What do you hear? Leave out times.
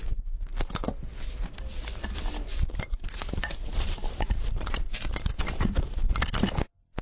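Rabbit chewing celery leaves and stalks right against a clip-on microphone: fast, crisp crunching and crackling bites.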